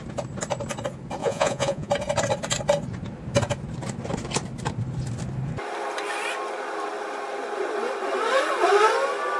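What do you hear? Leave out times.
A spoon scraping and clacking against a nonstick saucepan as cooked rice is scooped out into aluminium trays, many short scrapes and taps over a steady low hum.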